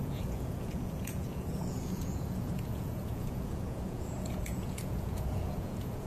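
Cats crunching dry kibble, with sharp crunches about a second in and a quick cluster of them about four and a half seconds in, over a steady low rumble.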